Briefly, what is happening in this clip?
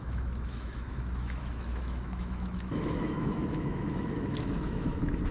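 Wind buffeting the microphone beside open water.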